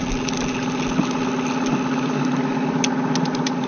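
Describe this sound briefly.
A boat engine idling with a steady hum, and a few light clicks from a spinning reel as a perch is cranked in.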